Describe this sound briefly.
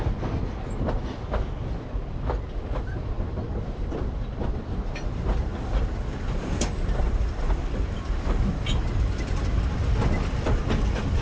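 Narrow-gauge steam train's carriages running along the track: a steady rumble with scattered sharp clicks and clacks of the wheels over the rails.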